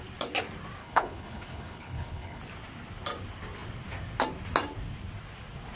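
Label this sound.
wok utensil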